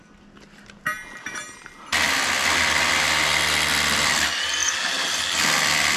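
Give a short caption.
Cordless drill boring into a stone paver.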